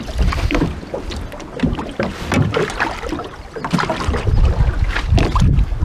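Wind rumbling on the microphone, with scattered knocks and bumps from a person moving about in an aluminium fishing boat while releasing a lake trout over the side; a heavier thump comes near the end.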